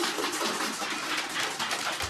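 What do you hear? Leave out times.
Many metal pots, pans and bowls being struck with sticks, a dense, continuous clatter of rapid strikes: people banging pots in protest against the coup.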